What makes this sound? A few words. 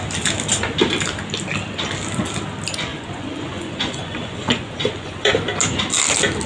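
chewing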